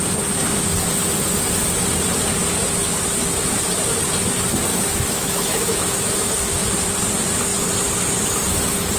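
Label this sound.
insects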